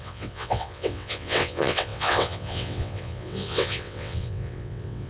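Taped cardboard package being cut with a dull pocket knife and torn open by hand: a run of sharp rips and crackles of cardboard and packing tape, the loudest a little under two seconds in, then quieter rustling as the package is handled.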